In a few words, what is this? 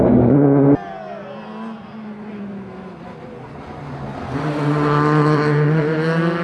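rally car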